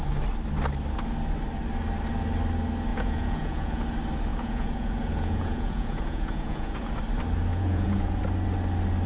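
Toyota Prado four-wheel drive's engine running at low revs as it crawls along a rutted dirt track, its pitch rising and falling with the throttle. A few sharp knocks and rattles come from the vehicle jolting over the ruts.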